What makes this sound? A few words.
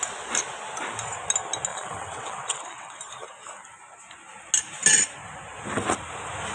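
spoon and bowl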